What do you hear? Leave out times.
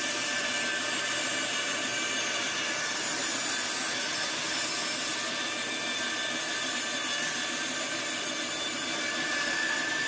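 Vertical band saw running.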